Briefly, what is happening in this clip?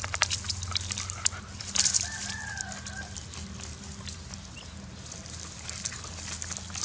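Puppy gnawing on the dry, fibrous base of a palm frond, giving scattered crunching clicks over a steady low hum.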